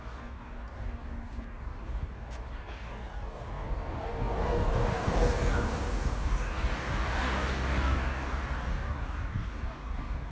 Foerstrova, Brno-Žabovřesky, Česko - sounds of nature